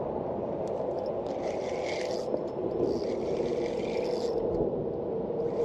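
Spinning reel being cranked to wind in line, in three short spells, over a steady rushing background noise.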